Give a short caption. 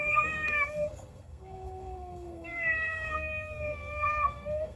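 Cats yowling in a face-off.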